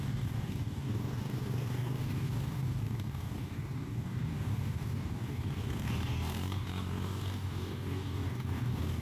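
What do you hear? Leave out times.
ATV engines running close by, a steady low drone that swells now and then as the quads ride through the shallow water.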